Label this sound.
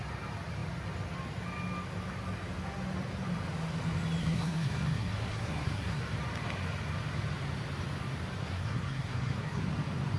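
road traffic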